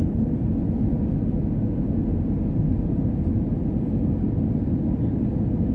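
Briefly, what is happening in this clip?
Steady low rumble of airliner cabin noise on the approach to land: the wing-mounted turbofan engine and the rush of air heard from a window seat over the wing, with a faint steady hum under it.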